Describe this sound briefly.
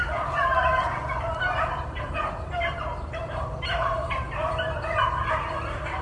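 A pack of beagles baying in chorus, several voices overlapping without a break, as the hounds run a rabbit's scent trail.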